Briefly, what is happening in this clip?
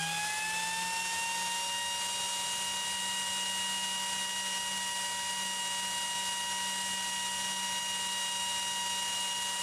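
Nidec Servo G1238X54BHYP-72 high-power 120 mm PWM fan spinning up.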